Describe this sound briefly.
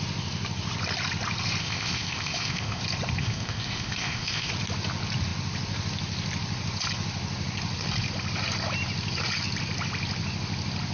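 Hands sloshing and splashing in shallow muddy water while groping in the pond mud for catfish.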